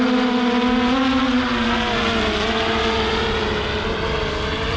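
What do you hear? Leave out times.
Thunder Tiger Ghost+ quadcopter's four brushless motors and 11-inch propellers hovering overhead, a steady many-toned buzz.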